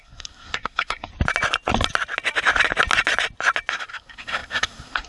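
Mountain bike clattering over rough trail: irregular sharp rattles and knocks from the bike over bumps and a wooden plank bridge, with a stretch of tyres scraping on loose dirt about two seconds in.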